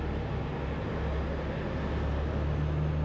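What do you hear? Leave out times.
Heavy diesel tow truck's engine running steadily close by, with highway traffic passing.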